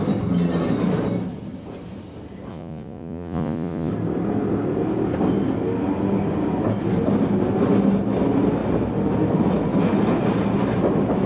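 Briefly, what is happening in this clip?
Tosaden Kotsu 700-series streetcar running on the rails, heard from on board: steady wheel and motor running noise.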